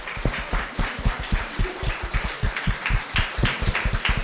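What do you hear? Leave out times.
Audience applauding.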